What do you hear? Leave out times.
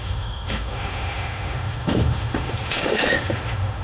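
Metal hand tools being handled while a socket is fetched.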